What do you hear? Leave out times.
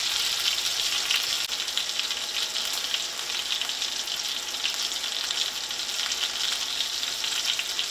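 Fresh Atlantic sea scallops searing in foaming fat in a stainless steel skillet.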